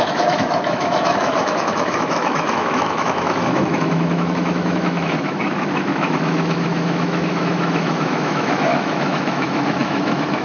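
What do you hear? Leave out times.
Boat motor running steadily at low, idling speed as a boat is brought in to the ramp.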